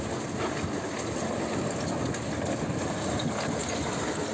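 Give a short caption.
Microtunnelling machine's cutter head grinding against rock at its breakthrough: a steady, rough rumble with many small cracks and clicks of breaking stone.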